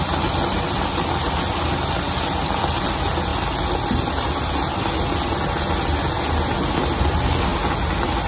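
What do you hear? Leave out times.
Jalebi spirals deep-frying in a pan of hot oil: a steady sizzling and bubbling of the oil.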